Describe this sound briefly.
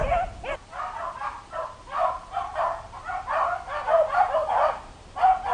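A pack of beagles baying as they run a rabbit on its scent trail, many overlapping cries in a steady stream.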